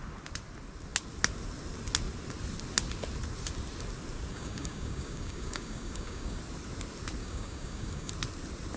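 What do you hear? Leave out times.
Raindrops landing on a camping tarp.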